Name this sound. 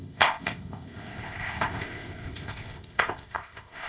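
clatter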